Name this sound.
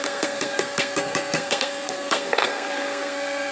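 wood handling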